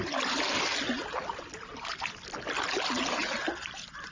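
Kayak paddle dipping and pulling through the water, with splashing, gurgling and dripping in two spells, a stroke on each side.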